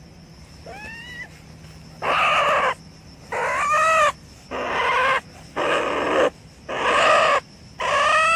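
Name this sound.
ferret-badger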